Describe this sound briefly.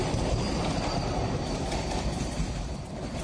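Vande Bharat Express electric trainset passing at close range, its wheels and bogies rumbling loudly on the track with a thin steady high whine above the noise.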